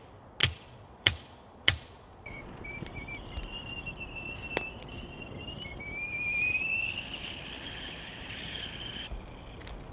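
Four sharp knocks about two-thirds of a second apart, hammering on a wooden pole fence. Then a kettle on a campfire whistles, its pitch wavering and rising and its level swelling, until it cuts off suddenly near the end.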